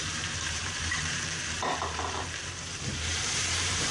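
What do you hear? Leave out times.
Mashed sardines frying in a pan of sautéed onion and chilli: a steady sizzle under a wooden spatula scraping and knocking against the bowl and pan.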